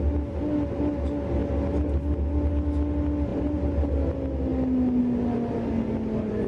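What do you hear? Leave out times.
Interior running noise of a New Flyer C40LF natural-gas transit bus under way, heard from a passenger seat in the cabin: a deep engine rumble with a drivetrain whine.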